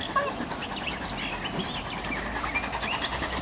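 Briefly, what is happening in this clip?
Scattered faint, short, high-pitched animal chirps and squeaks over a low outdoor background.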